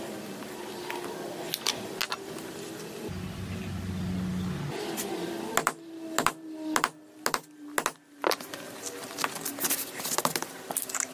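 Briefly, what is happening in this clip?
Steel wing dividers and small hand tools clicking and tapping on leather over a cutting mat.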